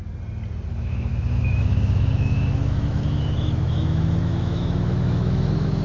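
An engine speeding up slowly, its pitch rising steadily throughout and its loudness building over the first two seconds.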